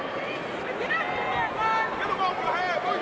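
Spectators in a large arena shouting and yelling, several raised voices overlapping over a steady crowd noise.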